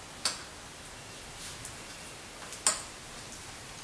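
A metal spoon clinking against a bowl and glass while carrot halwa is spooned on top of a layered dessert glass: two short clicks, a light one about half a second in and a sharper one near three seconds.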